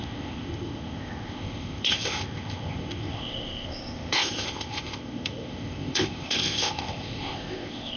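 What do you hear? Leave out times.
Metal spoon clinking against a serving dish while a thick curry is stirred and served, about half a dozen sharp clinks spread out over a steady low background hum.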